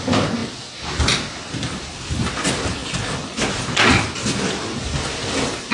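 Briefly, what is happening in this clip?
Scattered knocks, thumps and rustles of people moving and handling things in a room.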